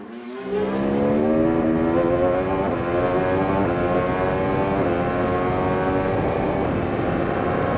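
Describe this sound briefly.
Mercedes W14 Formula 1 car's turbocharged V6 hybrid engine.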